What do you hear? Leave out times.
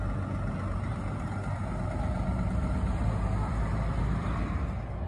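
Heavy trucks driving past with their diesel engines running.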